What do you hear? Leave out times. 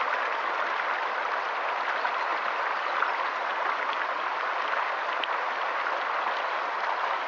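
Shallow stream running over rocks and stones: a steady rush of water.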